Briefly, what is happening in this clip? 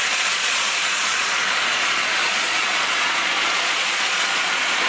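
Steam hissing steadily from a standing Bulleid Merchant Navy Pacific steam locomotive, 35028 Clan Line.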